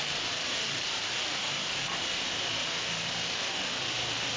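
Sausages sizzling in hot oil in a wok, a steady hiss.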